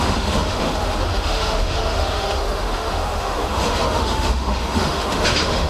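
Tram running along street track, heard from inside the car: a steady low rumble of wheels on rail and running gear, with a few sharp clicks and rattles about four and a half seconds in.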